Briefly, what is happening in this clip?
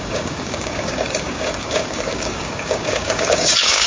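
Parcel packaging being crinkled and torn by hand during unwrapping.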